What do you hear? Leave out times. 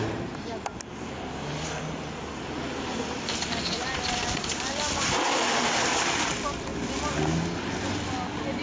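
Audi A1 hatchback being driven hard on a show course: the engine is revving.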